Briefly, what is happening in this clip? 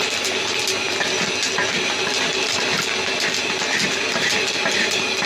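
Popcorn kernels popping in a steel kettle corn kettle, with scattered sharp pops all through. Underneath are the wooden stirring paddle working the kernels along the bottom and a steady hum from the machine.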